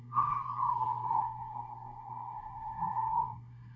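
A person whistling one long note that slides down in pitch and then levels off, lasting about three seconds, with some breath noise as it starts.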